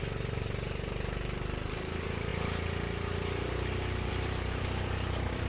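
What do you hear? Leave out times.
Motor bangka's engine running steadily at speed with a fast, even chugging.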